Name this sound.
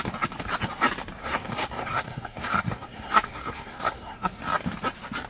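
clicking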